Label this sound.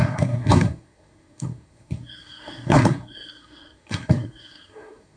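phone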